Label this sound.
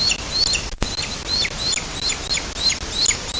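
eagle chick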